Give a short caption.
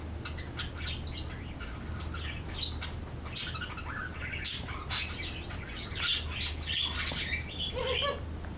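A bird chirping and squawking in short, irregular calls, with two sharp clicks and a faint steady low hum underneath.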